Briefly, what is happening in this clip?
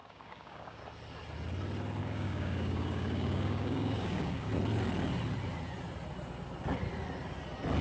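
A motor vehicle engine revving.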